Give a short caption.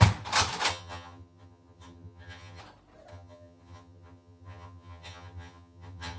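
Nerf foam-dart blaster being cocked and fired.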